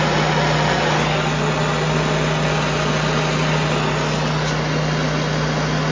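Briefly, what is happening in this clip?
Twin-cylinder air compressor running steadily during its break-in, with a strong low hum.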